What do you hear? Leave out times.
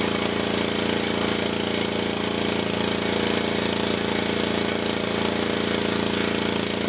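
Gas pressure washer's Honda horizontal-shaft engine running steadily under load, with the hiss of the high-pressure spray from the wand: the newly installed pump is making pressure.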